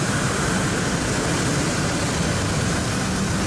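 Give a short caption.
Steady street traffic noise from cars and scooters driving along a busy road, with a constant low engine hum under it.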